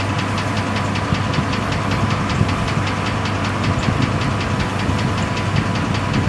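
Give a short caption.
An engine running steadily at idle, with a low hum and a rapid, even ticking knock.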